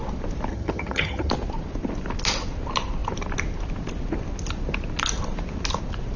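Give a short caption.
Close-up mouth sounds of eating wet Tavrida clay paste off the fingers: sticky chewing with sharp clicks and crunches.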